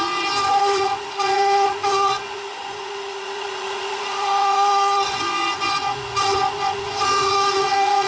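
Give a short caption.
A CNC router's spindle whines steadily while a 32 mm 60-degree V-carving bit cuts fine detail into a wood panel.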